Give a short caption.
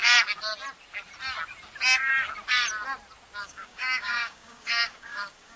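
Bar-headed geese calling: many nasal honks in quick succession, several birds overlapping.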